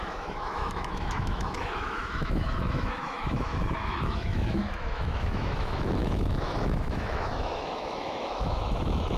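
Handheld cartridge gas blowtorch burning with a loud, steady roar as it is played over the wood of a top-bar beehive, with brief dips in loudness a couple of times.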